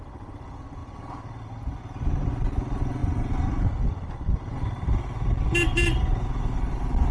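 Royal Enfield Himalayan's single-cylinder engine running under the rider on a climbing road, louder from about one and a half seconds in, with two quick horn toots about five and a half seconds in.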